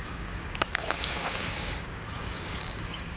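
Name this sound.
plastic bag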